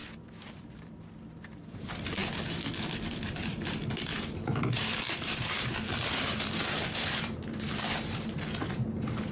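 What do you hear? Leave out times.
Packaging being opened by hand.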